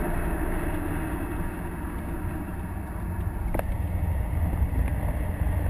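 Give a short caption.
2011 Subaru WRX's stock EJ255 turbocharged flat-four engine pulling under load, heard from inside the cabin together with tyre and road noise on a wet track.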